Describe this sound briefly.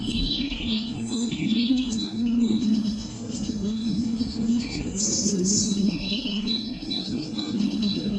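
Small wild songbirds chirping and calling: many short high notes.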